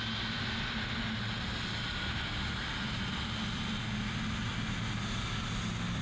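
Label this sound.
jet engine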